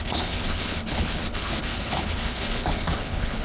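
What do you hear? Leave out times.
Onion and spice masala sizzling in a metal kadai while a perforated metal spatula stirs it. The spatula scrapes and taps against the pan now and then.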